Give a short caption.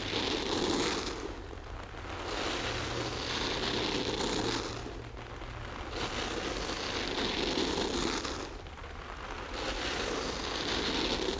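A stream of rice grains pours from a swinging cone-shaped pendulum and patters onto crumpled paper and gold foil sheets in a continuous crinkling rain of grains.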